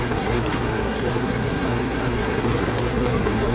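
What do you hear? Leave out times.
Steady mechanical hum of machinery running, with a few faint light clicks and crinkles as small tackle and a plastic packet are handled.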